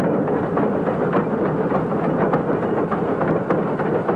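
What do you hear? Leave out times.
Steam rack locomotive working along the rack line at low speed, a steady, dense clatter of running gear and exhaust with many short clanks.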